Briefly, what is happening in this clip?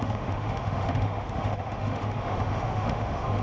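Steady wind rush on the microphone of a camera mounted on a road bike riding at around 40 to 50 km/h, with tyre noise on asphalt underneath.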